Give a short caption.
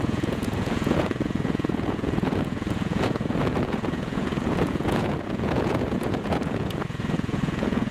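Bell Boeing V-22 Osprey tiltrotor running on its two Rolls-Royce turboshaft engines, with a loud, dense proprotor rush and wash.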